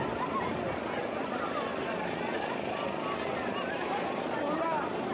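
Many people's voices mingling over a steady rush of surf.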